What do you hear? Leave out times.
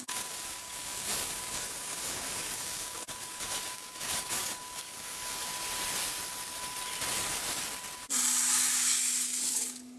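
Fish searing in hot oil in a frying pan.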